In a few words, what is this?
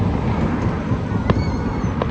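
fireworks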